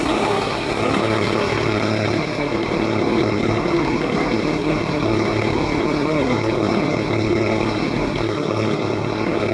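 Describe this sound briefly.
Mud motor engine driving a jon boat upstream at steady throttle, over the rush of water along the hull.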